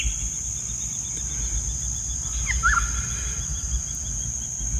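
Bush ambience: a steady high-pitched insect drone with a faint, fast-pulsing insect chirr beneath it. Two short swooping bird calls come right at the start and about three seconds in, over a low rumble.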